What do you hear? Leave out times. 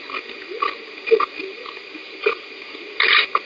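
Giant panda chewing bamboo shoots: a run of short, uneven crunches.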